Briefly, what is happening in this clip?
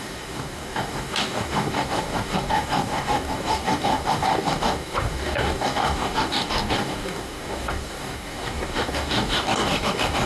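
Kitchen knife sawing back and forth through a whole pineapple to cut off its top, in three spells of quick, rhythmic strokes through the tough skin and flesh. A few sharp clicks stand out among the strokes.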